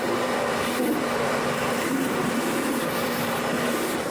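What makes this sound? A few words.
pressure washer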